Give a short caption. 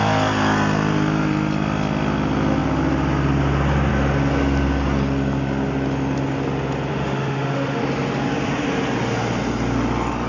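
A motor vehicle's engine running at low road speed.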